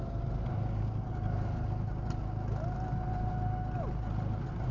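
Go-karts running on a track with a steady low rumble. About two and a half seconds in, one kart's whine rises, holds for about a second, then drops away.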